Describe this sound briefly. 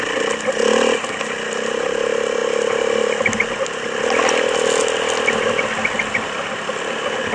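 Dirt bike engine running as it is ridden along a snowy forest track.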